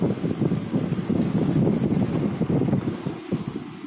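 Wind buffeting the microphone at the open window of a moving car, a low rumbling rush with rapid flutter that eases off near the end.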